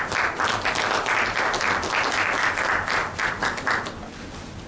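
Audience applauding with a short round of clapping that dies away about three and a half seconds in.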